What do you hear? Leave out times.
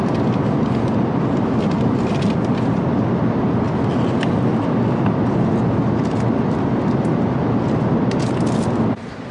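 Steady cabin noise of an airliner in flight, an even rushing drone of engines and airflow, with a few faint clicks.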